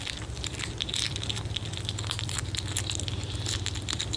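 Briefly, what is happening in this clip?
Two kittens biting and chewing small raw fish.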